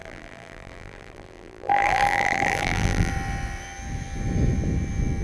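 Radio-controlled model airplane's motor and propeller in flight: the drone fades away at first, then about one and a half seconds in comes back suddenly loud with a steady high tone as the plane passes close, and the tone carries on. Wind rumbles on the microphone.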